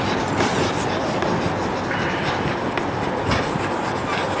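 Chalk writing on a blackboard: faint scratching with a few light taps as the letters are formed.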